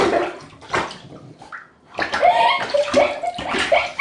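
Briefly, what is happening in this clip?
Shallow bathwater splashing and sloshing in a whirlpool bathtub as a French bulldog puppy scrambles and hops about in it, in uneven spurts.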